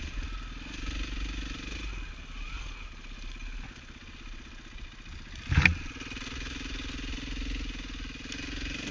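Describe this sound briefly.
Dirt bike engine running as it is ridden along a wooded trail, its pitch rising and falling with the throttle.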